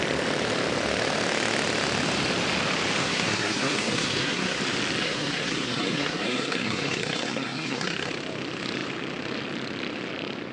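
A pack of Junior 2 off-road racing karts accelerating together at full throttle after a green-flag restart, many small engines buzzing as one dense drone that eases off a little near the end.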